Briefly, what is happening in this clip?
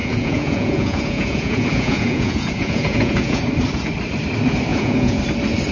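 Diesel-hauled passenger train passing close by at a level crossing.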